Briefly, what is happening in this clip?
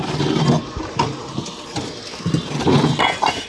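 Fired clay bricks clinking and knocking against one another as they are laid onto a stack by hand, in many sharp, irregular strikes, with voices talking in between.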